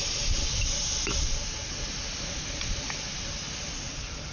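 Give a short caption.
DeVlieg Micropoint tool grinder running: a steady hiss with a faint high hum.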